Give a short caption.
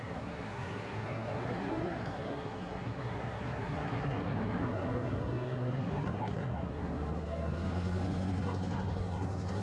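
A line of cars, Jeeps and pickup trucks driving past one after another, engines running and tyres on the road, the engine notes rising and falling as each vehicle passes.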